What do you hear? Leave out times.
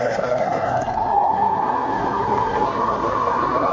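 Bridgeport Vari-Speed milling machine head running in low range with the spindle in reverse, its whine rising steadily in pitch as the speed is wound up from 60 RPM.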